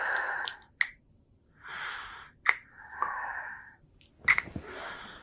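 A man's close-miked breathing and kissing: four breathy exhales, each under a second, with sharp wet lip smacks between them.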